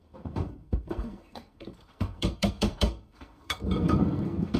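Kitchen clatter of utensils and cookware: scattered sharp knocks and clinks, with a quick run of them about two seconds in. Then about a second of steady rushing noise.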